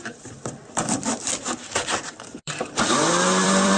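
Clicks and knocks of an electric food chopper's plastic bowl and lid being handled, then about three seconds in its motor starts, rising in pitch as it spins up and running steadily, chopping stale bread into crumbs.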